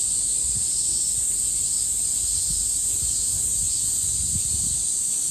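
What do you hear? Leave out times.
Cicadas buzzing steadily in a high chorus.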